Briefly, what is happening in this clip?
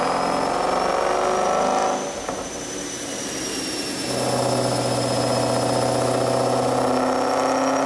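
Twin-turbo 5.0 V8 of a 2015 Ford Mustang GT running on a chassis dyno, in long steady stretches broken by brief dips as it goes through the gears.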